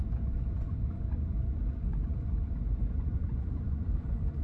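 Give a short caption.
Scania K440EB6 coach heard from inside the saloon: a steady, loud low rumble from the engine and running gear, with a constant thin whine above it and faint scattered rattles.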